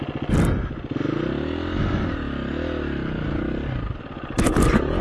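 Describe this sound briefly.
KTM 350 EXC-F single-cylinder four-stroke dirt bike engine revving up and dropping back again and again under throttle, with frequent sharp knocks and clatter.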